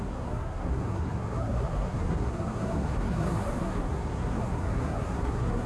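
Wind buffeting the helmet-mounted microphone of a sport motorcycle on a highway at about 60–70 km/h, a steady loud rumble with the bike's engine running beneath it.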